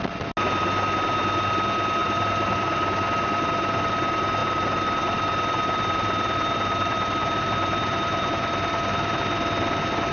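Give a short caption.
Marine Corps H-1 helicopters (UH-1Y and AH-1Z) running in flight.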